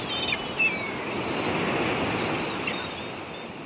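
Steady rush of ocean surf with a few birds chirping over it, about a second in and again near three seconds. The surf fades toward the end.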